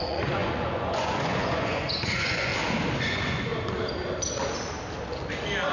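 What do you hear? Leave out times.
Basketball bouncing on a hardwood gym floor during play, with players' voices calling out, all echoing in a large sports hall.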